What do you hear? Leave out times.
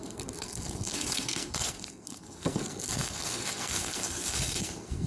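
Clear plastic shrink-wrap being torn and peeled off a paperback book by hand, crinkling and crackling.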